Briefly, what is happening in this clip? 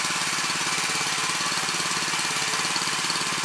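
Weima WM 900 7 hp walk-behind tiller running steadily as its rotary tines churn through hard, compacted soil.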